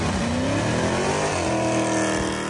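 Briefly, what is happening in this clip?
A car accelerating hard away, its engine revs climbing.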